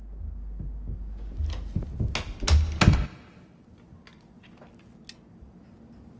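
A door rattling and thudding over a low rumble that swells, with a quick run of knocks loudest a little over two and a half seconds in, then cutting off abruptly. A few faint clicks follow.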